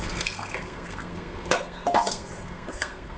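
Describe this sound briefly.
Thick cooked dal stirred with a steel ladle and poured from a steel vessel into a pot of gravy: wet sloshing and plopping, with a few sharp clinks of steel against steel.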